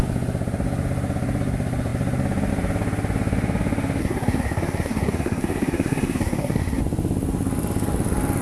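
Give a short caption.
Engine of a mud pump running steadily with an even hum.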